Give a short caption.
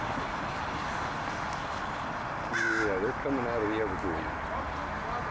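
Crows cawing while picking up peanuts, with cars going by on the street.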